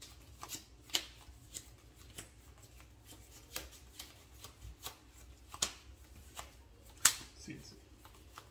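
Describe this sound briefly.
Sleeved playing cards being handled on a playmat: repeated soft clicks, slides and rustles of cards being drawn, fanned, shuffled and set down.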